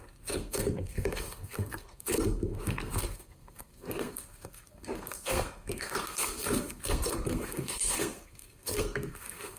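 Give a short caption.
Foamy glossy slime being kneaded, squeezed and pulled apart by hand, making irregular sticky pops and crackles.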